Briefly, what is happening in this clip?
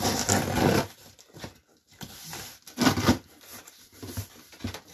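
Packing tape being slit and torn open on a large cardboard box, with the cardboard flaps scraping and rustling as they are pulled back.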